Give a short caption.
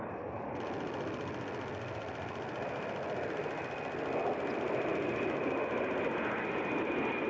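A formation of five F/A-18 Super Hornet-type jets, each with twin F414 turbofans, passing overhead.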